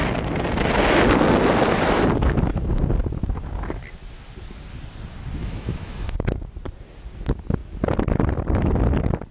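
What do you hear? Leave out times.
Wind buffeting an action camera's microphone in paraglider flight.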